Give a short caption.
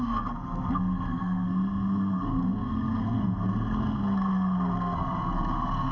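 Small-block nitro engine of a 1/10-scale Exceed Nitro Rally Monster RC truck, heard from a camera on the truck as it runs at speed. The pitch climbs steadily.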